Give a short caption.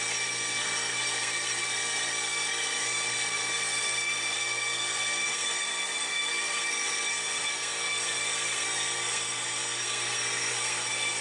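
Flex wet polisher spinning a 1000-grit NSI diamond pad over a water-fed quartz countertop, a steady motor whine.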